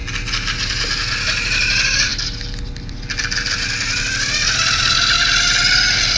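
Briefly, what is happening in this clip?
Small RC-car-based robot's electric drive motor and gearbox whirring with a rattle as it drives forward and backs up. It runs in spurts.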